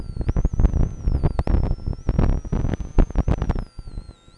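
Loud, irregular crackling and popping from a rally car's crew intercom, the crackle and interference of a faulty intercom line, stopping suddenly about four seconds in.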